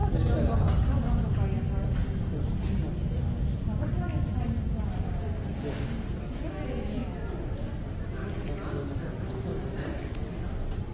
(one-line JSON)
{"title": "Reszel, Poland, in the castle yard", "date": "2014-08-12 12:20:00", "description": "ambience of castle yard disturbed by plane", "latitude": "54.05", "longitude": "21.15", "altitude": "118", "timezone": "Europe/Warsaw"}